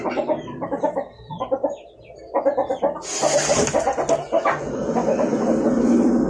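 Chickens clucking in short repeated calls, with a brief breathy hiss about three seconds in.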